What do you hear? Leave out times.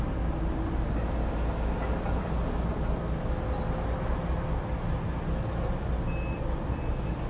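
Diesel engines of paving machinery running steadily.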